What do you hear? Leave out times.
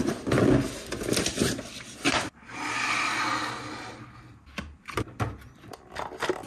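Hands handling a cardboard toy box and plastic Hot Wheels track pieces.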